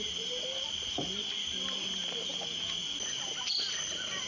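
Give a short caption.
Steady high-pitched insect chorus, with a few brief clicks.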